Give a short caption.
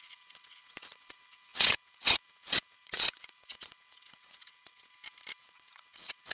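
Sharp clicks and knocks of plywood drawer parts and their slide hardware being handled as drawer faces are fitted to a dresser and a drawer is pulled out.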